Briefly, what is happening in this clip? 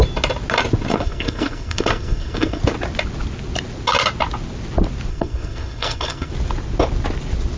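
Hand work on a motorcycle front wheel as the old tire is pried off its rim: irregular knocks, clicks and scrapes of tools and rubber against the wheel.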